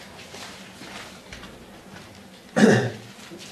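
A person clears their throat once, sharply and briefly, about three seconds in, after a few seconds of near quiet.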